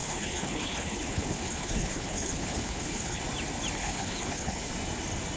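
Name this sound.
river water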